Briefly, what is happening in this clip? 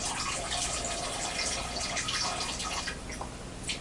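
Water running and splashing at a bathroom sink in a stop-start pattern, over a steady low electrical hum.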